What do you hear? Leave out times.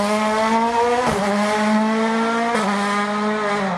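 Toyota Yaris WRC rally car's turbocharged 1.6-litre four-cylinder engine revving hard on a special stage, its pitch climbing and dropping again and again with gear changes and lifts for corners.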